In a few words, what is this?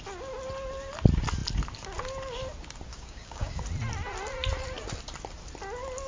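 puppy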